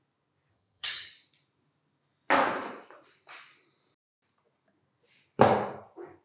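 Metal parts of a grinder motor handled with a bearing puller on a wooden workbench: a sharp metallic click about half a second in, then two heavier knocks about two and a half and nearly five and a half seconds in, each dying away quickly. They come as a bearing is pulled off the armature shaft and the armature is set down on the bench.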